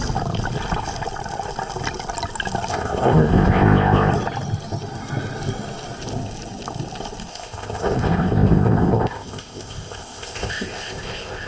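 Underwater sound of a diver's exhaled air bubbling up: two long bubbly rushes about five seconds apart, over a steady wash of water noise.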